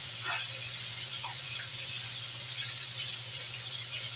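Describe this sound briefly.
Battered chicken pieces deep-frying in hot oil in a wok: a steady sizzle with scattered small pops.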